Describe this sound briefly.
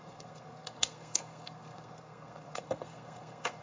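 Paper trimmer and cardstock being handled: scattered light taps and clicks as a cardstock strip is slid into place against the trimmer's guide.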